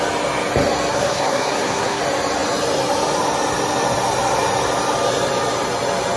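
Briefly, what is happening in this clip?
Handheld hair dryer blowing steadily, drying a wet garment.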